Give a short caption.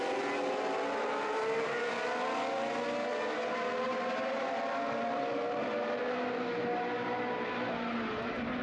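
Several historic Formula 1 race car engines at racing speed. Their pitch falls as the cars brake and downshift into a corner.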